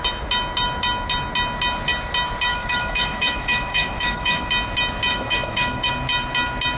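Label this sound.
crossing bell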